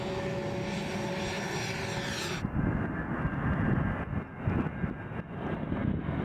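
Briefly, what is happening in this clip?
Fairchild Republic A-10 Thunderbolt II's twin General Electric TF34 turbofans whining steadily at low power while the jet taxis.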